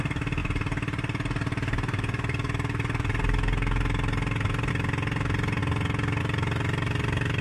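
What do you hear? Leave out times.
Engine of a motorized outrigger boat (bangka) running steadily at speed, with water rushing along the hull.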